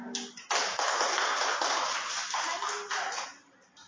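A held harmonium note fades out, then a small audience applauds for about three seconds, with the clapping dying away near the end.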